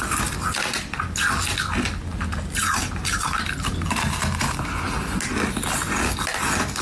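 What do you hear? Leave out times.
A person biting into and chewing a slab of frozen purple-flavoured ice: dense, irregular crunching and crackling that keeps going with hardly a break.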